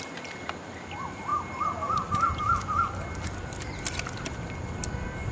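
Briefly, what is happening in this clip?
Water sloshing and splashing in a plastic bucket as hands work a tilapia free of a net.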